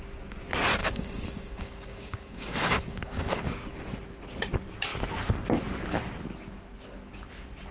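Light handling clicks and knocks, a few scattered over several seconds, with the sharpest click a little before five and a half seconds in, over a faint steady hum and a thin high whine.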